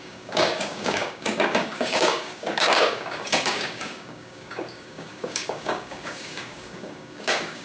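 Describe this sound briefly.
Metal measuring cup scooping baking soda out of a resealable plastic bag.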